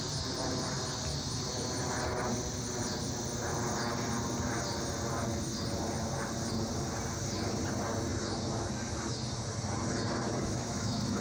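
Distant, steady rumble of a Mitsubishi CRJ-900LR regional jet's two turbofan engines as it climbs out overhead, with insects chirping in an even rhythm, about four pulses every three seconds.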